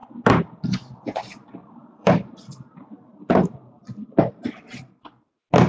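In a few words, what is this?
cardboard box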